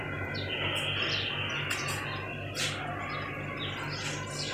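Birds chirping, with several short falling calls scattered through, over a steady low hum.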